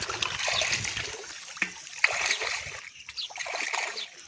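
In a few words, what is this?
water splashing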